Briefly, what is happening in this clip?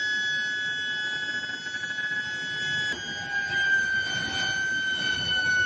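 Steel billet induction reheating furnace giving off a steady high-pitched whine over the noise of the mill machinery.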